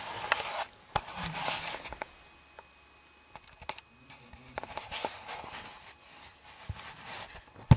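Soft rustling and shuffling of people moving in a quiet dark room, with a few small clicks and one sharp knock about seven and a half seconds in.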